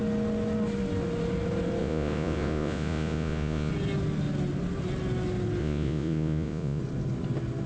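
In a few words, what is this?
car engine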